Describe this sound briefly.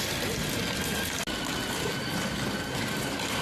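Children's battery-powered ride-on quad bike driving, its electric motor giving a steady high whine over the rumble of its plastic wheels on paving.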